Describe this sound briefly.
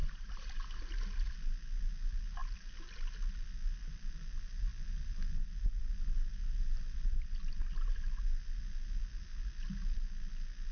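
Water sloshing and handling noise heard from a GoPro in its underwater casing, held submerged in shallow seawater.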